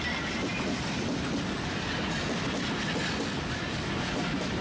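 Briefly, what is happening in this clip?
Broad-gauge bogie oil tank wagons of a freight train rolling past close by: a steady rumble with the wheels clattering over rail joints.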